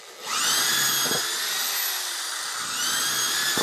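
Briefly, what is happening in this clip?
Hyundai D-850 Expert corded impact drill at full speed boring holes in a pine plank. It winds down from one run.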